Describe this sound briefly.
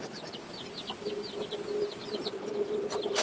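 Chickens clucking.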